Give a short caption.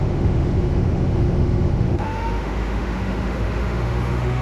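Bus engine and cabin noise heard from a passenger seat: a steady low rumble with a constant hum.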